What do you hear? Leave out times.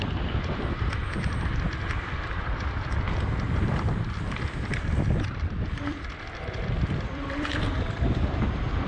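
Wind buffeting the microphone during a bicycle ride, a loud low rumble with a few sharp clicks and rattles.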